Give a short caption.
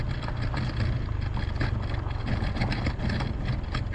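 Honda ADV150 scooter's single-cylinder engine running steadily while riding a bumpy dirt track, with frequent small knocks and rattles throughout.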